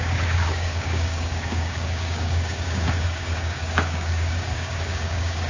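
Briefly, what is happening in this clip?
Water running in a kitchen.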